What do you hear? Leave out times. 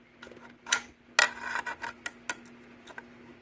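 Light metal clicks and taps from the throttle linkage being worked by hand on a Vespa P200E's carburetor, irregular.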